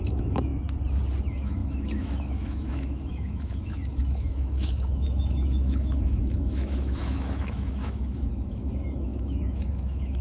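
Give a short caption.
Outdoor ambience.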